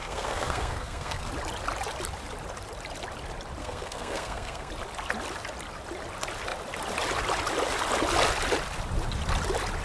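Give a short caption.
Ocean surf washing onto a sandy beach, a faint steady rush that swells and eases.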